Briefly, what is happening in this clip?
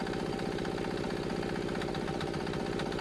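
196cc single-cylinder, air-cooled four-stroke diesel engine running steadily on waste motor oil, with an even, rapid firing beat.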